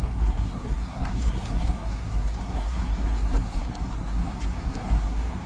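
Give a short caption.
Steady low wind rumble on the helmet or handlebar camera's microphone and road noise from a ride on an early-1970s Peugeot UJ-10 ten-speed bicycle.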